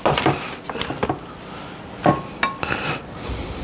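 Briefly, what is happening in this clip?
A spoon clinking and scraping against a dish while scooping roast vegetables.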